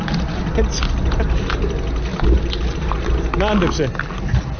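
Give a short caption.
Indistinct voices over a steady low rumble.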